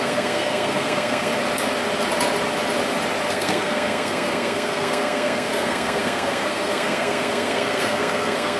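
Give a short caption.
Steady hum of a running TIG welding inverter's cooling fan and its water cooler.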